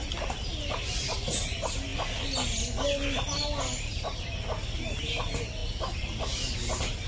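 Domestic chickens clucking quietly, with scattered light clicks throughout.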